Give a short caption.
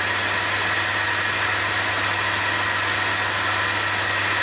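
Myford Super 7 lathe switched on with a click and running steadily with a motor whine and a low hum.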